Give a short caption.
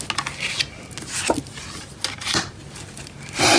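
Tarot cards being handled and laid down on a cloth-covered table: scattered soft slides and taps.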